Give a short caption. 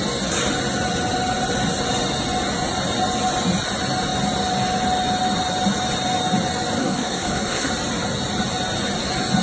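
Machinery of an orange washing and elevator-conveyor line running steadily, with a steady whine running under the noise.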